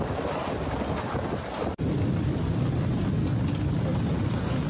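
Heavy hailstorm: a dense, continuous clatter of hailstones pelting down. About two seconds in it breaks off abruptly and gives way to a lower, steady rush of heavy rain.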